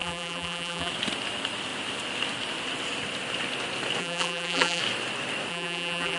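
Steady outdoor background hiss with no clear single source, and a few faint ticks about four and a half seconds in.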